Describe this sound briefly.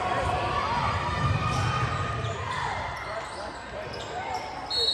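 Basketball bouncing on the hardwood court of a large gym, under the chatter of spectators in the stands.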